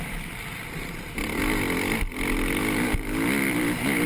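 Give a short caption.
Motocross bike engine ridden hard on a dirt track, revving up and backing off over and over as the rider works the throttle.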